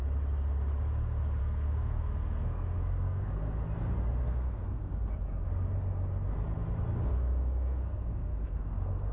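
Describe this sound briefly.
Caterpillar C15 diesel of a Peterbilt 389 truck running while pulling an empty container chassis: a loud, steady low drone whose pitch shifts a few times as the engine speed changes.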